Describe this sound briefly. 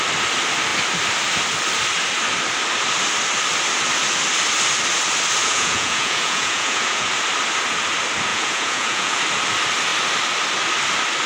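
Steady rushing noise of wind on the microphone.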